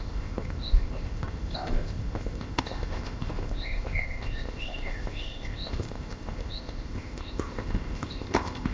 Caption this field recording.
youths playing tennis on two tennis courts, a girl is jogging, someone's practising at the basketball hoop